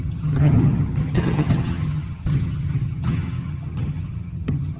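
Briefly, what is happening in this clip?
Basketball bouncing again and again on a gym floor, echoing in the large hall, with a few louder thumps among the bounces.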